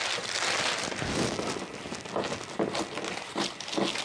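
Clear plastic bag crinkling and rustling as a stack of towels is slid into it and pressed flat, with a few short, sharp crackles in the second half.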